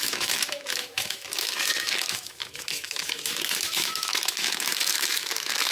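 Thin plastic bag of flocão (flaked corn meal) crinkling and crackling as it is handled and squeezed while being emptied.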